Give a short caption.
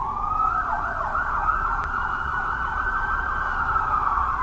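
Emergency-vehicle siren fading in.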